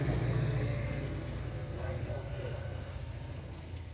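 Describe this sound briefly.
Caltrain push-pull commuter train approaching and passing.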